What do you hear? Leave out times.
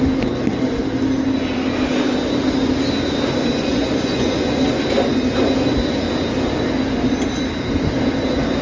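Steady mechanical hum of a supermarket bakery's equipment and ventilation.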